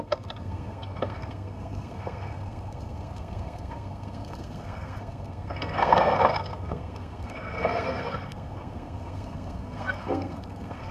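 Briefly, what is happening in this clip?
Sailboat under spinnaker moving through water: a steady rush of water and wind, with scattered clicks and knocks and a few brief louder bursts.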